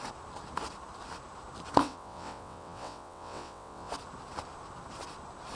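Footsteps of a person walking at a steady pace, about two steps a second, with a sharper click about one and a half seconds in.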